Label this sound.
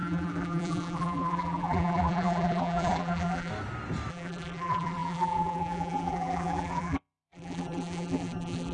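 siren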